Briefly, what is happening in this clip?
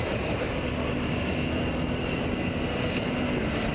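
Motorcycle engine running at road speed, heard from a camera mounted on the moving bike, under steady wind and road noise.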